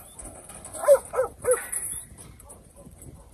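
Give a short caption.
Working dog barking at sheep to push them up the yards.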